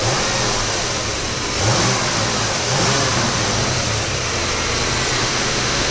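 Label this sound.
car engine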